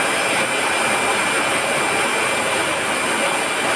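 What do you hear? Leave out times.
Steady, loud machinery noise of a running reverse-osmosis water plant (pumps and motors).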